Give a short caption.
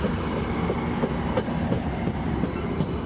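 Virginia Railway Express commuter train's bilevel passenger cars rolling past at a station, steady rumble with wheels clicking over rail joints.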